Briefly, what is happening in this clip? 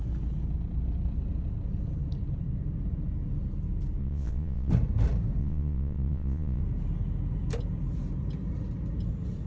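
Low, steady rumble of a car's engine and tyres heard from inside the cabin while driving through street traffic, with scattered small knocks and clicks.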